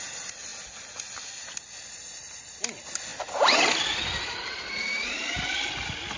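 A lit smoke-bomb fuse hisses and crackles. About three and a half seconds in, the Traxxas Rustler 4x4 VXL's brushless electric motor whines sharply up in pitch as the RC car accelerates away, then holds a high whine over the rumble of its tyres on wet pavement.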